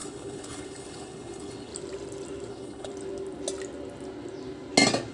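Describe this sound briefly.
Water being added to a kadhai of fried vegetables and macaroni, with stirring in the pan, over a steady hum.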